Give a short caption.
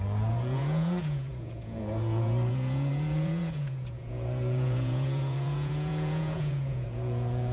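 Turbocharged Mazda Miata's four-cylinder engine heard from inside the cabin, accelerating hard through the gears.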